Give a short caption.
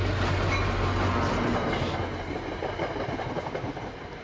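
Diesel freight locomotive's horn.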